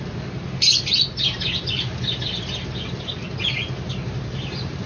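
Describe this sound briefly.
A flock of budgerigars chirping, short high calls coming in scattered clusters, over a steady low hum.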